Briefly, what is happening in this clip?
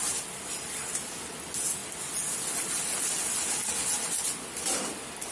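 Silicone spatula stirring and scraping thick caramel around a nonstick pan on the stove, under a steady low hiss, with small clicks.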